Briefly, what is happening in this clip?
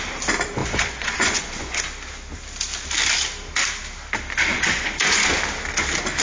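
Willow rods being woven and worked into a hurdle: an irregular run of knocks, taps and clicks of wood on wood with rustling between them.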